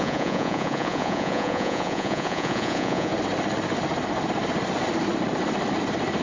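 A military helicopter's rotors and turbine engines running steadily.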